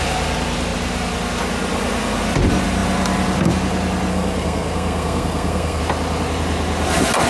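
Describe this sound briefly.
A 2017 Chevrolet Silverado 1500's 5.3-litre V8 idling steadily just after start-up. Several sharp clunks from the truck's door and hood latch cut through it.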